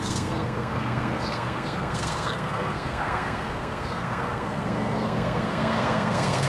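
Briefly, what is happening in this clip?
Cars lapping a road-racing circuit, their engines running loud as they pass.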